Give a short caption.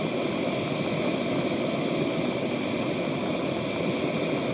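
A pan of chicken broth boiling hard over the heat: a steady rushing roar.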